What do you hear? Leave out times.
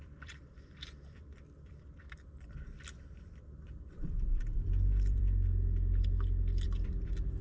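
Crunchy chewing on crispy fried chicken skin, with many small crackling bites.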